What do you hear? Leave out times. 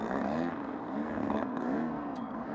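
GP-123 gasoline engine and propeller of a large radio-controlled Extra 300X aerobatic plane in flight, a steady drone whose pitch swings up and down over and over as the plane passes and maneuvers.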